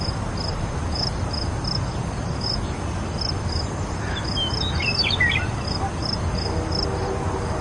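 Crickets chirping faintly, short high chirps two or three times a second, with a brief warbling bird call about four and a half seconds in, over a faint steady hiss.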